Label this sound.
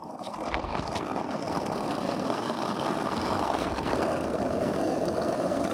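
skateboard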